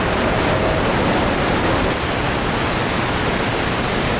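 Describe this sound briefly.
Steady static hiss from a Grundig S350DL receiver tuned to the 27.028 MHz CB channel while no station is talking. This is the atmospheric noise (QRN) of a skip opening, with a faint whistle that comes and goes.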